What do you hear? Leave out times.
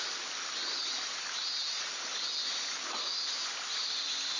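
Cicadas singing from the surrounding woods in repeated high-pitched pulsing phrases.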